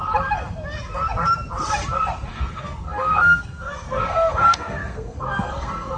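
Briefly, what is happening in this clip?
A flock of white domestic geese honking again and again, many calls overlapping.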